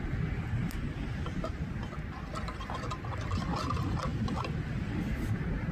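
Small clicks and crackles of a metal cezve being pushed and settled into hot ash and embers: one sharp click about half a second in, then a run of crackling ticks around the middle, over a low rumble of wind.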